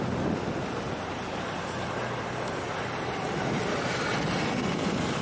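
Wind buffeting the microphone in uneven gusts over choppy harbour water.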